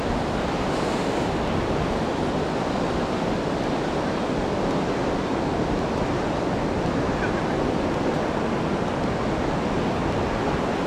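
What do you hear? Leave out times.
Ocean surf washing onto a beach in a steady, continuous rush, with wind buffeting the microphone.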